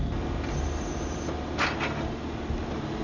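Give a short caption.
Diesel engine of a horizontal directional drilling rig running steadily.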